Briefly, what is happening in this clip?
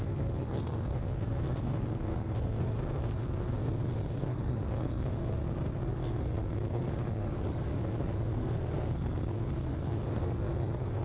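Steady low rumble with a constant hiss above it, unchanging throughout.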